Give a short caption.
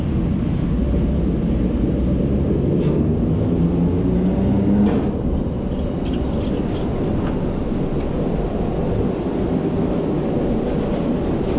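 Preserved 1927 Sydney single-deck electric train, a "red rattler", running through an underground station with a steady rumble of wheels and running gear.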